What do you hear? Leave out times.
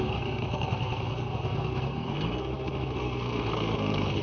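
Snowmobile engine running steadily at low speed.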